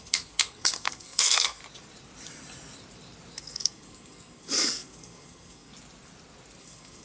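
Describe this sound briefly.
Metal clicks and taps of a wrench and brass valve parts being worked in a steel bench vise while an old valve is taken apart.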